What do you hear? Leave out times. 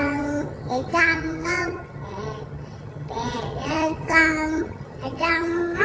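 A two-and-a-half-year-old child singing in a high voice: a run of short held notes with babbled syllables, a few sliding up and down in pitch.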